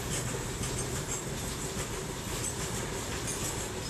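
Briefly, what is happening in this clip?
Freight train of loaded open wagons rolling past close by: a steady rumble of steel wheels on rail with clicking over the rail joints and a thin, steady wheel squeal.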